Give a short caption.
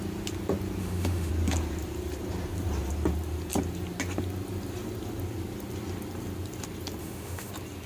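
Spatula stirring thick banana cake batter in a basin.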